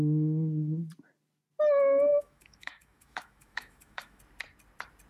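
A person imitating a car's turn-signal indicator: a held vocal tone, a shorter higher vocal note, then evenly spaced clicks, about two and a half a second, from about three seconds in.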